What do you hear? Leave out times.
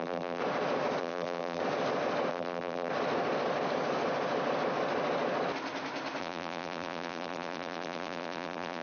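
Air jet loom weaving denim, running at speed with a loud, rapid, steady clatter.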